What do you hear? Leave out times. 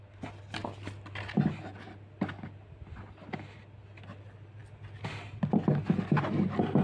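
Handling noise from unboxing a watch: a cardboard box being opened and a paper instruction leaflet unfolded, with rustling, scraping and small taps in irregular bursts and short quiet gaps between them.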